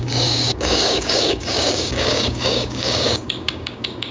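Eating noises at a meal of pork cracklings: choppy scraping and crunching, then a run of quick clicks about five a second near the end.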